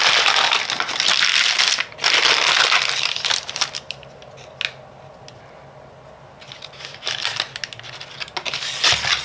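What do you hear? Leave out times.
Oiled baguette slices sizzling in an enamelled cast-iron grill pan, with small crackles.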